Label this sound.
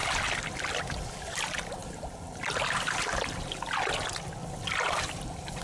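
water splashing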